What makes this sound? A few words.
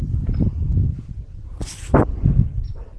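cow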